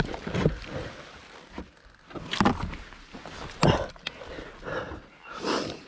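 Heavy breathing and grunts from a rider wrestling a fallen dirt bike on rocky ground, a strained breath every second or two, with knocks and scrapes of the bike and boots against rock. The bike's engine is not running.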